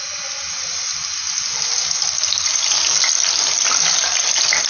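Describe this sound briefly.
Bhujia dough strands of gram flour and mashed potato sizzling in hot ghee as they are pressed from a sev press into the pan, with small crackling pops.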